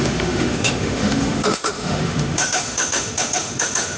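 Hibachi chef's metal spatulas clacking on the steel griddle: a steady hiss of food frying, one sharp knock about halfway through, then a quick run of ringing metal strikes, about five a second, near the end.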